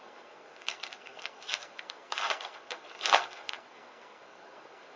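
Foil trading-card pack wrapper being torn open and crinkled in the hands: a run of crackling rustles lasting about three seconds, loudest near the end of the run.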